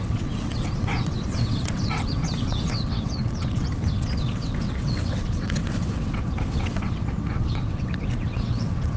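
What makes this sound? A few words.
birds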